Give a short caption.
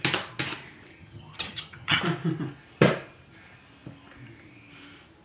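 Tarot cards being handled and shuffled: a string of short, sharp slaps and clicks as the cards are knocked together.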